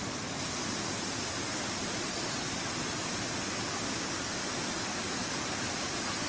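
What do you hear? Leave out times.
Hill river in flood after heavy rain, rushing over a rocky drop and through boulders: a steady, loud, unbroken rush of water.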